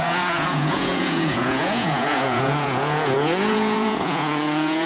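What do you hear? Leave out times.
Rally cars' engines revving hard on a tarmac stage, the engine note climbing and dropping again and again through gear changes and braking.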